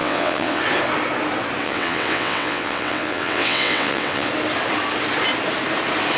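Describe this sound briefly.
Double-stack container cars of a long intermodal freight train rolling past: a steady rumble of wheels on rail, with high-pitched wheel squeals coming and going several times as the cars take the diverging route at the junction.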